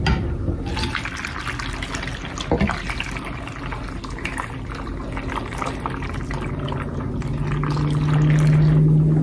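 Soft pouring of water from a glass measuring jug into a crockpot full of potatoes and a beef roast, trickling and splashing, with a couple of light knocks early. A low steady hum swells louder near the end.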